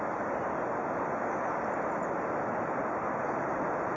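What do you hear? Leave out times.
Steady rushing of flowing river water, with a few faint high chirps above it.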